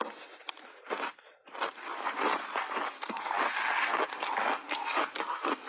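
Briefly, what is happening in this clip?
Crunching and chewing of frozen purple block ice coated in milk powder, picked up close by a lapel microphone.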